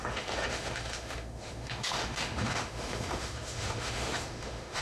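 Clear plastic jerky bag crinkling and crackling as it is handled, in a run of irregular short crackles with the loudest about two seconds in.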